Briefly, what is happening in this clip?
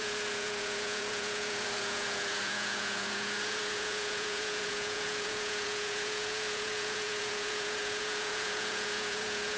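Drift X170 powered parachute's engine and propeller running steadily at low power.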